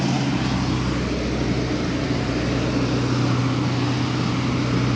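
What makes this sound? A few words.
tractor engine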